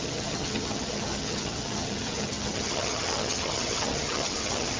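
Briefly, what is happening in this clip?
Triple-expansion reciprocating steam engine running, a steady mechanical clatter from its moving cranks, rods and valve gear.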